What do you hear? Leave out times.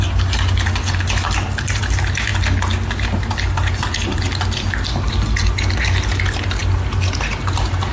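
Raccoon chewing cherries with its mouth open: a dense, irregular run of small wet smacking clicks over a steady low hum.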